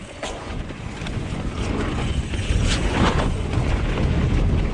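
Wind buffeting the microphone of a mountain bike rider: a low rumble that builds from about a second in as the bike picks up speed, with a few sharp clicks over it.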